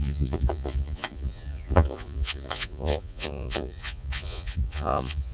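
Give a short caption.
Whole fish grilling in a wire grill basket over a charcoal fire.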